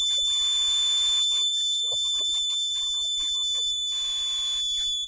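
A steady high-pitched tone with faint low rumble beneath it; the level drops a little about five seconds in.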